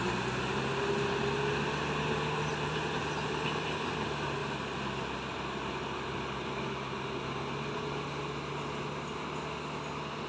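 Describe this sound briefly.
Kubota M6040SU tractor's four-cylinder diesel engine running steadily under load while its rear rotavator churns mud and water, growing fainter as the tractor moves away.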